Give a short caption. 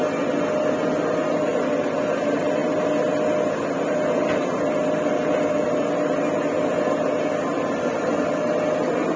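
JCB 3DX backhoe loader's diesel engine running steadily under working load while the backhoe digs, with a steady tone above the engine noise.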